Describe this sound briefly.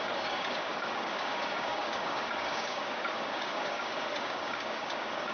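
Steady road and engine noise inside a car's cabin at highway speed.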